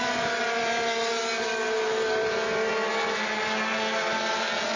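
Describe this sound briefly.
Several pocket-bike (minibike) racing engines running together, high-pitched and continuous. Their pitches rise and fall as the riders throttle up on the straights and roll off into the corners.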